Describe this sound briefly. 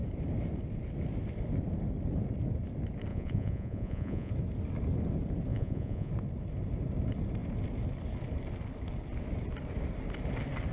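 Wind buffeting the microphone over the steady crunch and rattle of a mountain bike rolling fast down a loose sandy dirt track.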